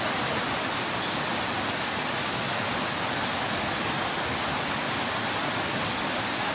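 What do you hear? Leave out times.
Jōren Falls, a waterfall plunging into its pool: a steady rush of falling water.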